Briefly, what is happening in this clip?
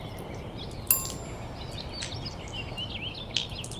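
Birds chirping continuously in the background over a low steady hum.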